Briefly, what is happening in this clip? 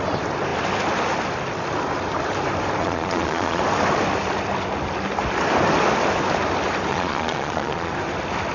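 Lake Superior waves washing and splashing against shoreline rock.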